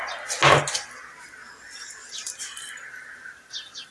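A single sharp knock about half a second in, as a cement-covered paintbrush is knocked against or set down by a metal pot of liquid cement, followed by a few faint clicks of handling.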